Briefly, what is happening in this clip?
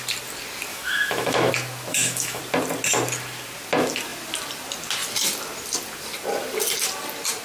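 A person slurping and chewing spicy instant ramen noodles, with many short wet slurps and mouth clicks, forks scraping the plate, and low hums in a few stretches.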